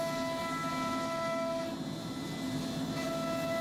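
MultiCam 5000 Series CNC router running, a steady high-pitched spindle whine over a rough low hum. The whine fades for about a second around the middle, then comes back.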